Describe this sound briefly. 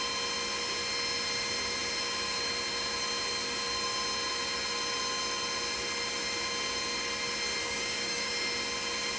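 Glowforge CO2 laser cutter running while it scores a wooden piece: a steady mechanical whir with several steady tones that holds unchanged.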